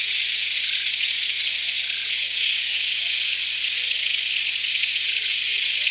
Koforidua, Ghana - Suburban Ghana Soundscapes 4: the Pond
A part of field recordings for soundscape ecology research and exhibition.
Rhythms and variations of vocal intensities of species in sound. Hum in sound comes from high tension cables running near the pond.
Recording format: Binaural.
Recording gear: Soundman OKM II into ZOOM F4.
Date: 22.04.2022.
Time: Between 00 and 5 AM.